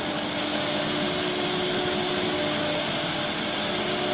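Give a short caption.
Multi-head CNC wood router with an air-cooled spindle cutting short slots in a cabinet board, a steady high whine over the rush of the dust extraction.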